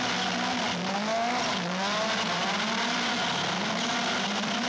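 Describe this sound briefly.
Toyota AE86 Corolla coupe doing donuts.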